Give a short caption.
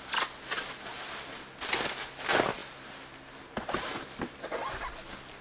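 Bubble wrap and plastic packaging crinkling and rustling in irregular bursts, with cardboard being handled, as a new exhaust pipe is unwrapped.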